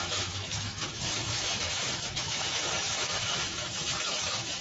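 Clear plastic packaging bag crinkling and rustling as it is cut open with scissors and pulled off by hand, with irregular sharp crackles.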